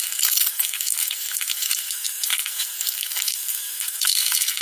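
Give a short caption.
Tiny plastic micro building bricks (LOZ iBlock diamond-micro blocks) being handled on a wooden tabletop: they are picked from a loose pile, set down and pressed together. The result is scattered sharp clicks and taps at irregular intervals.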